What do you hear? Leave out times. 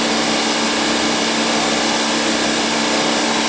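Steady whir of an electric motor running without change, with a low hum and a faint high whine.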